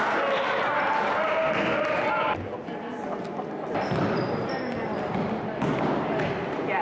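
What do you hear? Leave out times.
Basketball dribbling and bouncing on a hardwood gym floor, with indistinct voices calling out, ringing in a large gym.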